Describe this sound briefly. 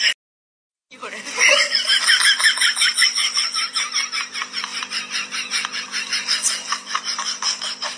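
Laugh track of giggling, snickering laughter in quick pulses.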